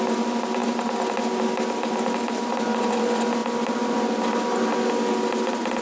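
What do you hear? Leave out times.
Pilot Penmanship extra-fine fountain pen nib writing on Rhodia dot-pad paper: a soft scratching with many quick little ticks as the letters are formed. A faint steady hum runs underneath.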